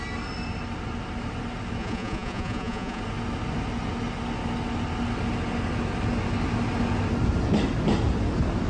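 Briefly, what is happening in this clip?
A Suigun Line KiHa E130 diesel railcar train squeals faintly on its wheels as it comes to a stand.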